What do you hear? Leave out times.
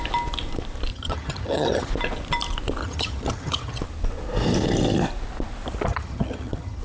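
Close-miked chewing and mouth smacking of a person eating noodles, made of many small irregular clicks.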